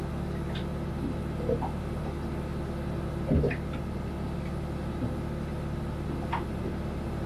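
A steady low mechanical hum from a machine running aboard, with a few faint short high sounds over it. It cuts off suddenly near the end.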